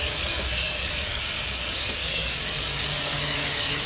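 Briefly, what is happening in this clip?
Small quadcopter's propellers whirring steadily as it hovers in altitude hold.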